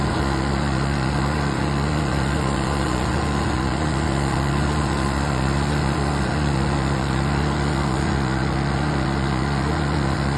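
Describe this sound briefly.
A 3,000 PSI pressure washer's engine running steadily at constant speed, with the hiss of the wand's high-pressure water jet striking concrete.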